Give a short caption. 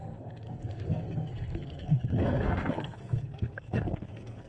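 Scuba regulator breathing underwater.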